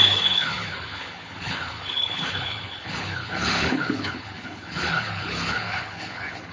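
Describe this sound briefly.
TVS Sport BS6 motorcycle's single-cylinder engine being revved over and over, its pitch rising and falling with the throttle, as the bike is tested after its burnt clutch plates were replaced.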